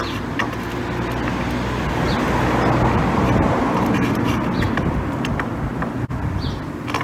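Low engine rumble of a passing vehicle, swelling to a peak midway and fading away, with a few light clicks near the start.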